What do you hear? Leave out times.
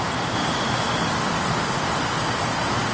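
A faint emergency-vehicle siren wailing.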